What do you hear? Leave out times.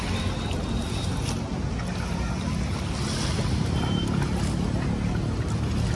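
Outdoor shoreline ambience: a steady low rumble of wind and bay water.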